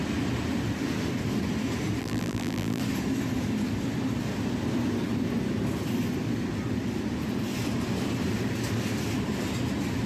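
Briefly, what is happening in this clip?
Freight train of high-sided open gondola wagons passing at speed: a steady rumble of steel wheels on the rails.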